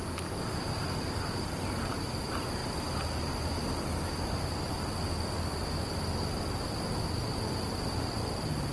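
Steady high-pitched insect drone over a low rumble of wind on the microphone, with a single light click about half a second in.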